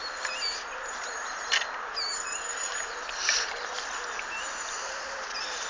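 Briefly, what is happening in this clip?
Birds chirping over a steady background hiss, with a few short knocks.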